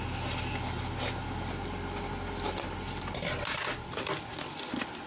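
Scissors cutting through wide black heat-shrink tubing: a few sharp snips and handling clicks, most of them bunched near the end, over a steady background noise of rain on the garage roof. The sound cuts out suddenly just before the end.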